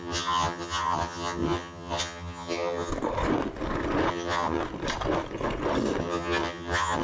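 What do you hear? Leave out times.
Close-up mouth sounds of a person biting, crunching and chewing round balls of food eaten from a spoon, with many irregular sharp crunches throughout.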